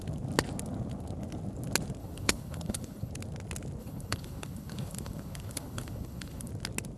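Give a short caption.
Wood fire crackling in a fireplace.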